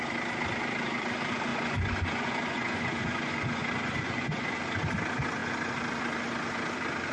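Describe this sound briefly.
Heavy diesel truck engine idling steadily, with the wind buffeting the microphone in several gusts.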